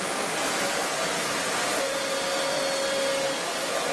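Radio-controlled crawler crane model driving, its small electric drive motors and gearing whirring steadily, with a thin whine from about two seconds in that stops about a second and a half later.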